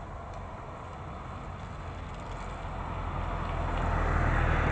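A vehicle passing over a steady background rumble of traffic, growing louder to a peak about four seconds in, then fading.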